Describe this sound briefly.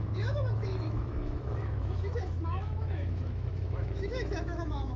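Indistinct voices of several people talking and calling out across the field, over a steady low hum.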